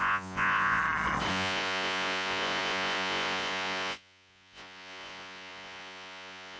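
Static noise from a television-style glitch effect: a few short choppy stuttering bursts, then a steady hiss with a thin high whine that cuts off about four seconds in, followed by fainter static that starts and stops abruptly.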